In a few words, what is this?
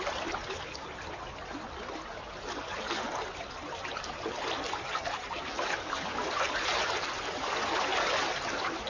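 water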